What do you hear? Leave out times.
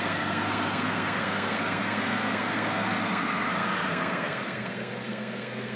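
TYM TX47 compact tractor's diesel engine running.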